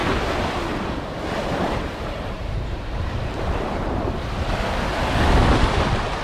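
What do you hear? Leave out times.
Small ocean waves breaking and washing up onto a sandy shore.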